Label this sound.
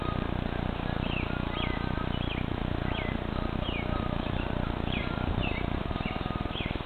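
birds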